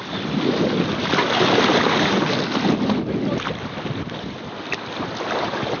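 Strong wind buffeting the microphone, with choppy lake water, swelling for a couple of seconds and then easing. A single light click comes about four and a half seconds in.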